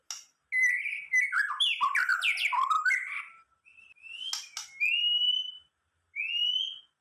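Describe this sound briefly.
Male white-rumped shama (murai batu) singing.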